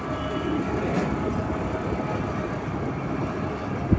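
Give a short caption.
Motor scooter riding along at steady speed, heard from the rider's seat: engine running with road and wind noise.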